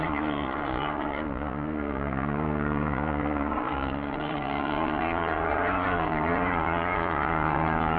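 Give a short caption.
Kia Sportage engine running steadily under light load as it drives along a rough dirt track, heard from inside the cabin over the rumble of tyres on the dirt.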